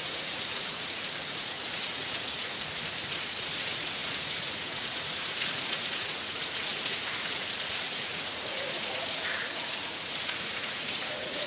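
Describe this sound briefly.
Steady hiss of rain, even and unchanging throughout.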